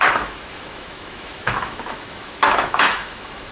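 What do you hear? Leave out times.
Small blocks being picked up and dropped one after another into the cut-out slots of a formboard: a string of sharp clicks and knocks at an uneven pace, often several in quick succession.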